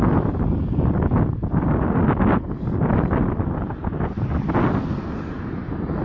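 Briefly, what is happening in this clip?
Wind buffeting a phone's microphone while it moves along the street.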